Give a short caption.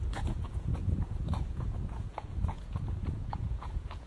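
Footsteps at a steady walking pace on a wet, leaf-covered forest path, with a low rumble underneath.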